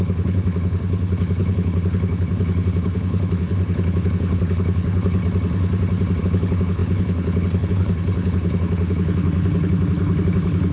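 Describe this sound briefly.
Harley-Davidson Sportster S's Revolution Max 1250 V-twin idling steadily through a Drift Xaust full exhaust with twin stacked mufflers, with a very deep bass note.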